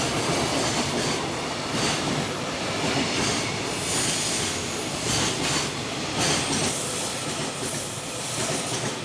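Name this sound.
freight train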